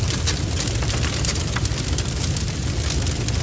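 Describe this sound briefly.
Burning wood fire: a steady low rumble of flames with frequent crackles and spitting pops from the wood.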